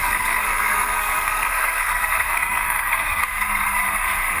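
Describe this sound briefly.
1960 Cooper T-52 Formula Junior's engine at racing speed, heard from on board: the revs climb and fall, with sudden drops in pitch at gear changes several times, over a steady rushing noise.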